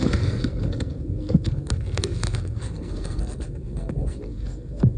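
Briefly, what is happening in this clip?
Stick arc welding.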